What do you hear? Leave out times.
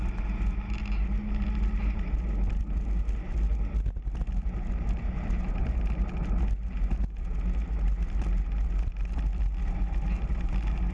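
Loud, steady wind rush buffeting the microphone of a handlebar camera on a bicycle descending at speed, with the hum of all-terrain tyres rolling on asphalt underneath.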